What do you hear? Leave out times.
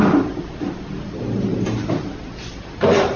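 Pottery tools being set down and handled on a wooden shelf: a series of about nine irregular knocks and clatters.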